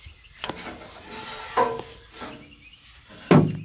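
Scattered clunks and knocks of trailer hookup gear being handled around a pickup bed and gooseneck hitch. The loudest is a single sharp knock about three and a half seconds in, followed by a couple of smaller ones.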